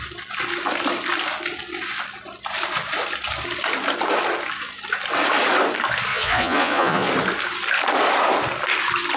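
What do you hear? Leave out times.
Dry roasted dirt crumbled by hand and dropped into a basin of shallow water: powdery sifting, soft splashing and sloshing in uneven bursts.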